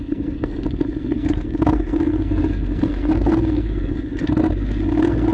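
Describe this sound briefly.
Honda NC700's parallel-twin engine running steadily as the bike rides over a rocky dirt track, with stones and gravel clattering under the tyres.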